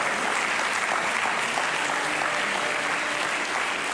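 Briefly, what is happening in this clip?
Theater audience applauding steadily.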